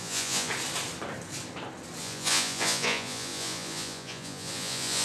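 Plastic glove crinkling and rustling as it is turned inside out over a removed wound dressing, with a cluster of sharper crackles about two and a half seconds in.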